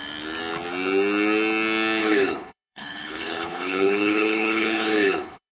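Two long bovine moos, the same call heard twice, each about two and a half seconds long and falling in pitch at its end.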